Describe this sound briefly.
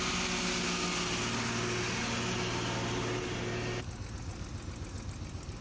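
Royal Enfield single-cylinder motorcycle engine.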